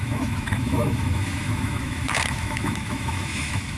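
Wind buffeting the bow-mounted camera's microphone and water rushing past a 24-foot Strider sailing catamaran's hull as it sails fast through chop. There is a sudden hiss of spray about two seconds in.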